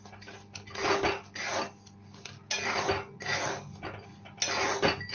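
Metal spatula stirring black chickpeas through hot salt in a steel kadai: repeated scraping strokes, the grains hissing and rattling against the metal, about one stroke every half second to second. This is dry roasting, the stage where the chana are turned in the hot salt until they puff up.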